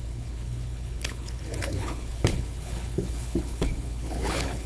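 Several sharp clicks and taps of handling, with a brief scuffling rustle near the end, over a steady low hum.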